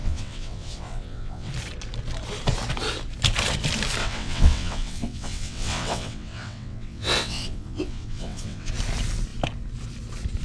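Handling noise: plastic toys being picked up and set down on a fabric tent floor, with scattered knocks and rustling over a steady low hum.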